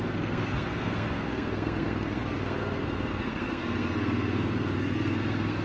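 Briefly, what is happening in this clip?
Triumph Scrambler 1200 XC's parallel-twin engine idling.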